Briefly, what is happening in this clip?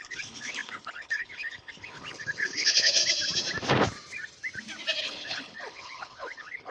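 Young partridges (teetar chicks) peeping with short high chirps throughout.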